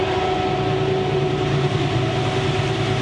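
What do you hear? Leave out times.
Amtrak GE Genesis diesel locomotive approaching with a steady drone.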